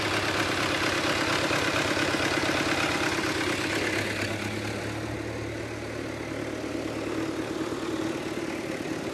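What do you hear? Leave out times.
Fiat 640 tractor's four-cylinder diesel engine idling steadily, just restarted after an airlock in its fuel system, with the fuel lines still being bled.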